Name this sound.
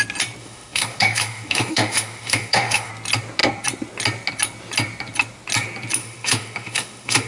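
hydraulic press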